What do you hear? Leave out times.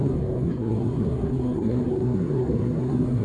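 ATR 72-500's turboprop engine and propeller running with a steady low drone, heard from inside the cabin next to the propeller while the aircraft rolls along the runway.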